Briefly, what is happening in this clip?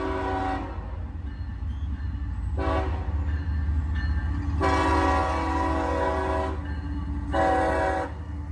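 CSX diesel freight locomotive's air horn sounding a series of long and short blasts, starting with long, long, short, long, the grade-crossing signal. Under it the locomotives' low engine rumble grows louder as the train approaches.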